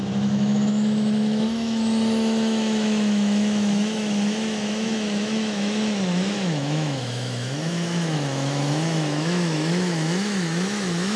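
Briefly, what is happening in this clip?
Modified Ford pulling tractor's diesel engine at full power under load. Its pitch climbs and holds high with a high whistle over it.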